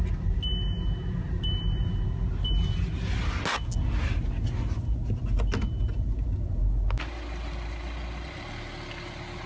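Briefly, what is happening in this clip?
Road and engine rumble inside a moving Volkswagen sedan's cabin.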